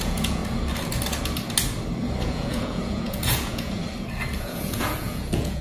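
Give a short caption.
Plastic handling noise of a fiber optic splice closure's tray base: light creaks and a few sharp clicks as loose tubes are pressed and tucked into it, over a steady low hum.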